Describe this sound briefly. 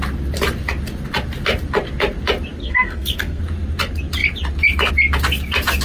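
Young chickens pecking feed from the tray of a plastic chick feeder: a faint run of quick, irregular taps, with short soft chirps among them.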